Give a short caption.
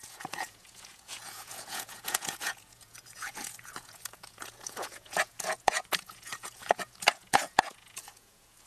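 Knife blade scraping the scales off a whole fish on a wooden cutting board.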